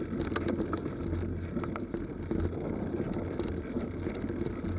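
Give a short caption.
A mountain bike ridden over a rutted, muddy forest track, heard through an action camera's microphone. The tyres make a steady rumble on the dirt, and the bike gives sharp knocks and rattles at irregular moments as it hits bumps.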